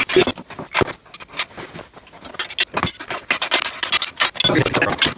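Wrenches and bolt hardware clinking and rattling against the steel frame of an engine hoist in a quick, irregular run of metallic clicks while a nut is started on a bolt by hand.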